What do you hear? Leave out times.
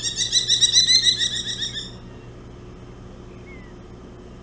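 Merlin giving its rapid, laughing 'ki-ki-ki' chatter: long runs of quickly repeated shrill notes.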